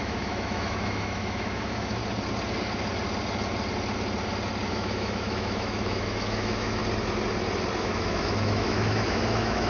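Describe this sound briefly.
Siemens Desiro diesel multiple unit approaching and rolling past at close range, its diesel engine running and wheels running on the rails.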